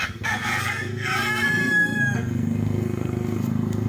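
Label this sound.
rooster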